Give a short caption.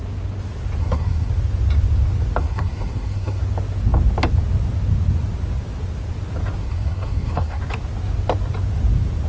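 Irregular light clicks and taps from a tool working the clamp bolts of a chainsaw mill fitted to a chainsaw bar, over low steady background noise.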